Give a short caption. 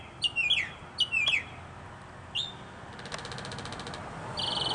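Mockingbird singing: runs of quick, down-slurred whistled notes, each phrase repeated several times in a row before it switches to a new one, with short gaps between runs.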